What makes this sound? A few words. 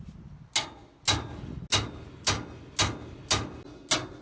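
wrench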